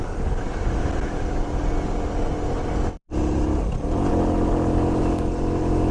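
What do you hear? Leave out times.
SYM Bonus 110 underbone motorcycle's small four-stroke single-cylinder engine running steadily at cruising speed, with a heavy rush of wind over the microphone.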